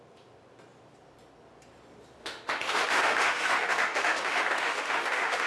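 Small audience applauding. The room is quiet at first; then the clapping breaks out suddenly about two seconds in and carries on at full strength.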